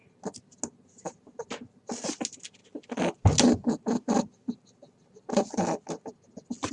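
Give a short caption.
A rabbit in dry hay making quick, crackly clicking and rustling sounds.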